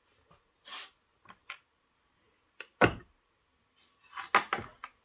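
Clear plastic blister packaging being handled: a few short crinkles and clicks, a sharper knock just after two and a half seconds in, then a quick run of plastic clicks near the end.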